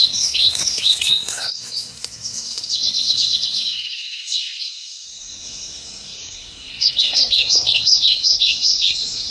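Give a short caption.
Birds singing.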